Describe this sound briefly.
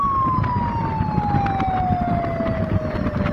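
A siren wailing: its pitch shoots up.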